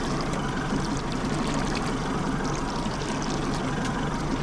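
Boat engine idling steadily, with water lapping against the hull.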